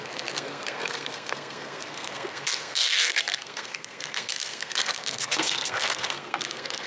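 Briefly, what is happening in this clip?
Plastic film lid being peeled off a plastic cup of ice.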